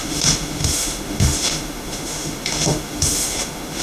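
Tarot cards being handled and laid down on a wooden table: a few light taps and slides of card on wood, spread over the few seconds.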